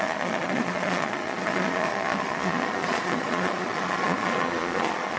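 Cumberland 20 hp plastic granulator running, a loud steady mechanical whir with a few faint steady tones; the machine has new bearings and sharpened blades.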